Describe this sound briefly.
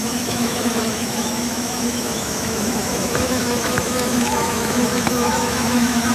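Stingless bees buzzing at their opened wooden nest box: a steady, slightly wavering hum.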